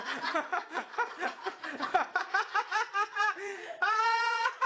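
A man laughing: a quick run of ha-ha pulses, then a long high-pitched laugh about four seconds in.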